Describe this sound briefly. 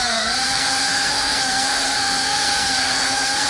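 FPV drone's electric motors and propellers whining, the pitch dipping and rising with each throttle change.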